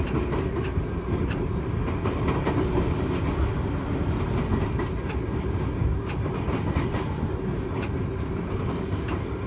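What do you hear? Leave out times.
Inside an NYC Subway 1 train running at speed: steady rumble of steel wheels on rail with a rapid clatter of clicks over the track joints.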